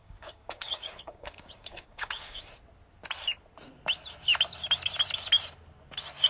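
A felt-tip marker squeaking in short strokes, the sound of handwriting. There are irregular bursts of scratchy hiss with little rising and falling squeaks, thickest in the middle of the stretch.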